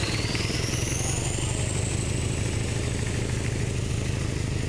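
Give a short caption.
Class 31 and Class 20 English Electric diesel locomotives working hard under power, a heavy engine drone under a steady high whine.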